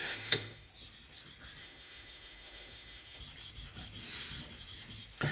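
Steel chisel rubbed back and forth on a diamond sharpening stone: a faint scraping rasp as the edge is honed.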